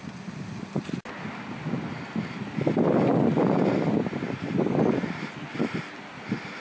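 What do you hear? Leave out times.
Wind buffeting the microphone in irregular gusts.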